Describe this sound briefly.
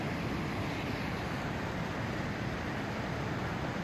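Waterfall and fast-flowing beck: a loud, steady rush of water.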